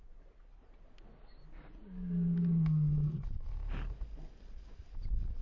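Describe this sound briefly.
Male lion roaring.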